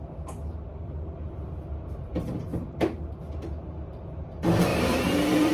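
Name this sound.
blender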